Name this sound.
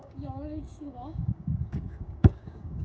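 basketball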